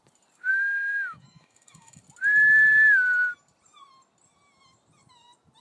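A puppy whining in two long, high cries, each held on one pitch and dropping at the end, the second louder and a little longer. Several short, faint falling whimpers follow.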